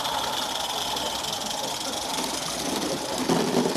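Small live-steam garden-railway locomotive (16mm scale) running past, a steady hiss of steam with its exhaust chuffing.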